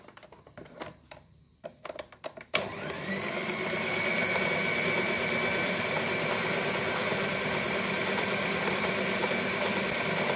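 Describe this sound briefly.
Electric stand mixer with twin beaters running at speed in a bowl of pale batter.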